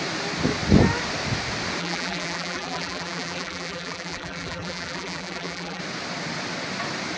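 Strong gale blowing through trees and across the microphone, a steady rushing noise with one hard low buffet from a gust about half a second in.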